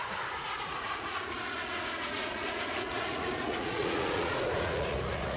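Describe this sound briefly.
A propeller airplane's engine running at high power as the plane flies past.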